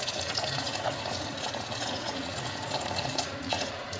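Boiling water poured in a steady stream into a metal pot of dried herbs, splashing continuously.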